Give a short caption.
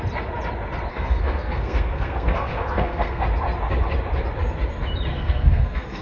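Steam train running with a steady low rumble.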